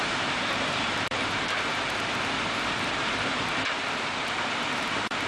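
Steady, dense drone of fire engines running at a fire scene, with a faint low hum under it. Two faint short high chirps come about one and a half and three and a half seconds in, and the sound drops out for an instant twice.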